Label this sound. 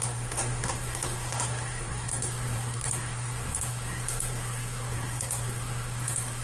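computer mouse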